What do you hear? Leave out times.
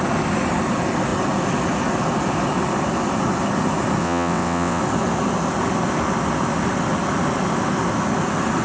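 Gas blowtorch burning steadily against a scooter exhaust muffler, with flames from the carbon burning out inside: an even, unbroken rushing noise.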